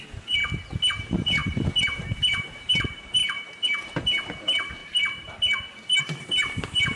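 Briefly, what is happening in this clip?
A wild samyong songbird singing.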